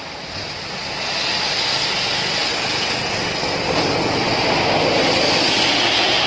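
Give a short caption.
A Fuso truck driving past on the road.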